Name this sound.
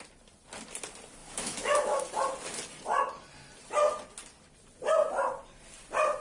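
dog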